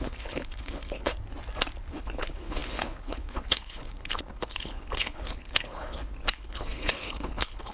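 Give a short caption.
Close-miked eating.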